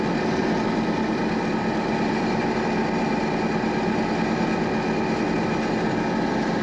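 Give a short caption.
John Deere 6620 combine running steadily under load while harvesting corn, heard from inside the cab: a constant engine tone mixed with the noise of the corn head and threshing machinery, unchanging throughout.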